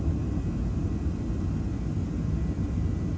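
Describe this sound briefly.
Cabin noise inside a Boeing 737-800 taxiing: a steady low rumble from its CFM56-7B turbofan engines at low power, with faint whining tones above it.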